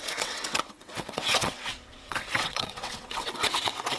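Cardboard retail box being opened by hand, its flap pried and pulled open: a run of irregular crackles, scrapes and taps of card and paper.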